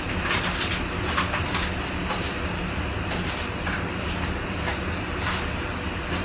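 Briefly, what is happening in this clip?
Steady low room hum with scattered light clicks and taps.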